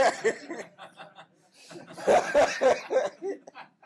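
Loud laughter in two bouts, the first right at the start and the second about two seconds in, each a quick run of short ha-ha pulses.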